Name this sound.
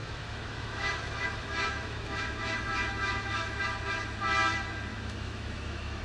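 train horn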